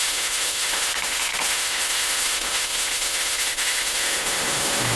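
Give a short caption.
Steady hiss of background noise.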